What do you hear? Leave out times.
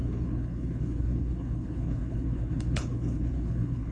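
Steady low hum.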